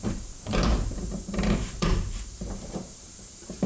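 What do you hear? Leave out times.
Irregular knocks and clunks of a plastic rooftop evaporative air cooler being handled and fitted onto a Kombi van's roof.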